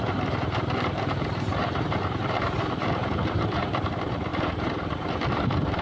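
Small motorcycle engine running steadily at low speed while riding along a road, a continuous low pulsing hum.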